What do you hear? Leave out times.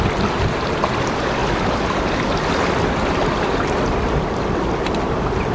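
Wind buffeting the microphone over the steady wash of sea waves.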